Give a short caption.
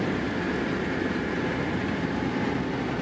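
Massey Ferguson combine harvester running while cutting grain, a steady machine drone that holds without a break.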